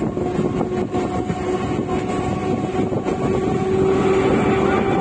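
Freight train of open goods wagons rolling past, its wheels running on the rails with a steady rumble. From about three and a half seconds in, a steady droning tone grows louder over the rumble.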